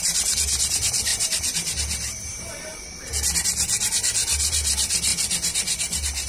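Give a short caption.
Hand-drill fire-making: a wooden spindle spun back and forth between the palms, grinding into a wooden hearth board with a fast, rhythmic rubbing scrape.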